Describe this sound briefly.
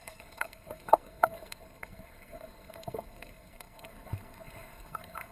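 Underwater sound through a GoPro's waterproof housing: a boat's engine carried through the water as a steady hum, with scattered clicks and knocks.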